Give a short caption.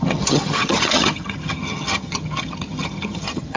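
Close-miked chewing of a forkful of salad bowl: soft, intermittent mouth sounds.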